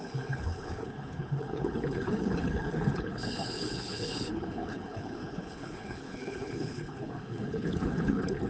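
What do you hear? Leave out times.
Scuba regulator breathing underwater, heard inside a camera housing.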